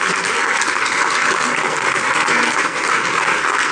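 A roomful of people applauding: many hands clapping densely and steadily.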